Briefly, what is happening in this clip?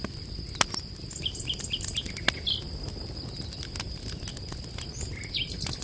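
Birds chirping over a low outdoor rumble, with a faint steady high tone and scattered light clicks.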